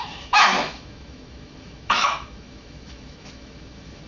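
A pug barking three times in short, sharp barks; the second is the loudest.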